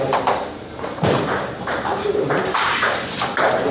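Table tennis ball clicking off rackets and the table: a handful of separate sharp hits with gaps of up to a second and a half, coming closer together near the end.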